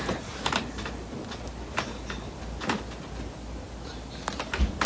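Scattered light clicks and taps of small objects being handled, a few single ones about a second apart and then a quick cluster near the end.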